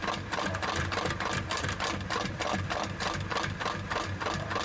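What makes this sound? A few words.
sewing machine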